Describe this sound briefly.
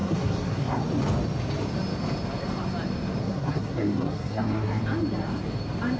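Metro train running, heard from inside a carriage as a steady rumble.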